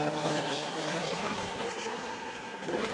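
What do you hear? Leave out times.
Several motoball motorcycles revving and running at once, their engines rising and falling in pitch as the riders accelerate and slow around the pitch.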